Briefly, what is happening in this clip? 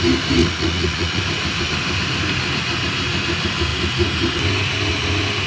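FLSUN Q5 delta 3D printer running while printing a PLA part: a steady mechanical hum and whir of its stepper motors and fans, with a faint higher whine over it.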